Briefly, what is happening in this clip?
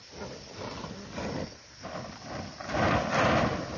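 Insects chirring in a steady high drone.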